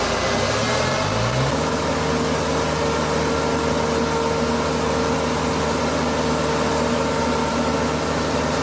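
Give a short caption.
LUF 60 mist-blowing machine running.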